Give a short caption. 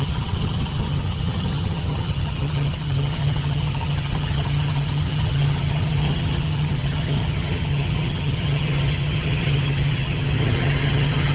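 International Harvester 1066 farm tractor's diesel engine working at full load as it pulls a weight-transfer sled.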